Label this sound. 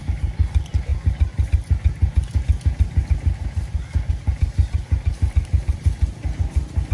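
engine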